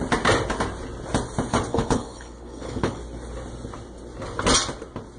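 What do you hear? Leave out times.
A cloth wiping and rubbing over a freshly polished stove top and its control panel, with irregular light clicks and knocks as the hand works.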